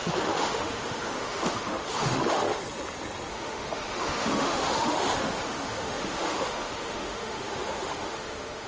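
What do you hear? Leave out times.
Small Black Sea waves lapping onto a sandy beach.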